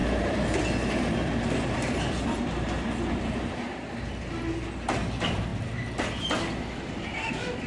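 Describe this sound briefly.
Serbia Cargo 661-series (EMD G16) diesel-electric locomotive running past close by.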